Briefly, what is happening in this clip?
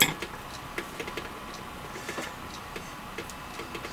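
Light metallic clicks and taps of a partly stripped 1889 Bodeo revolver's steel parts being handled and fitted by hand.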